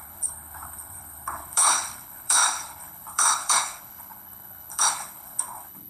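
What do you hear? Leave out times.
A raw egg knocked against the rim of a small frying pan to crack it: about half a dozen sharp taps at uneven intervals.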